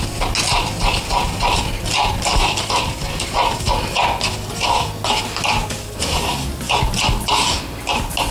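Garlic and salt being pounded into a paste in a small mortar with a pestle: a run of short knocks, uneven, about two or three a second.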